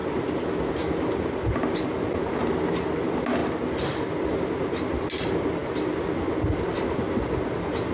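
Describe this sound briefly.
Hand knitting with metal knitting needles and thick cord.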